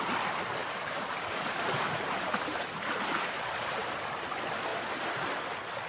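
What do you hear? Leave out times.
Moving water.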